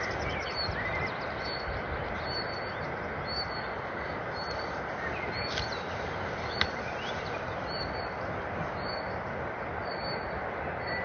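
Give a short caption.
Outdoor birdsong over a steady rushing hiss.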